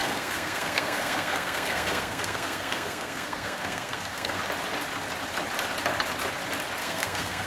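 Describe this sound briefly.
Heavy rain falling steadily: a dense, even hiss with scattered sharper ticks of drops striking nearby surfaces.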